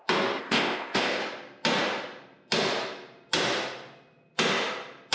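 About eight hammer blows on the race car's steel front end at the coil spring, each one ringing and dying away. The tapping shakes the compressed front coil spring so it settles into the position it naturally wants to take.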